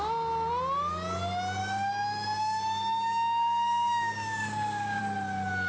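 Fire truck siren wailing over a steady low engine hum. The pitch climbs quickly at first, then rises slowly to a peak about four seconds in and falls away toward the end.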